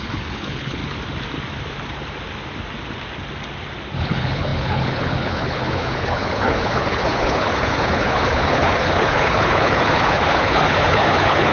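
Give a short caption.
River water rushing steadily past a snowy, icy bank.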